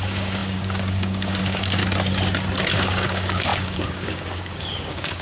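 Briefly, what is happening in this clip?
Cows grazing close by, tearing and chewing grass.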